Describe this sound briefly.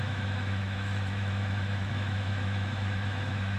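Steady cabin drone in the cockpit of an ATR 72-600 turboprop in flight: a strong low propeller hum under an even rush of airflow noise.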